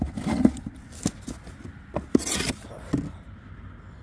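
Short knocks and clinks of mug gift sets being handled in a cardboard box, with cardboard scraping and one louder rustling scrape about two and a half seconds in.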